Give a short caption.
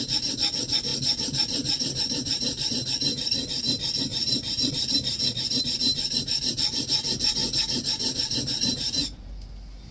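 Steel scrub plane iron being rubbed back and forth on an oilstone to hone its cambered bevel.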